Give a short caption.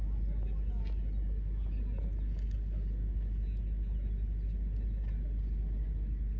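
Steady low rumble of outdoor ambience with indistinct voices of people around the track, no clear words.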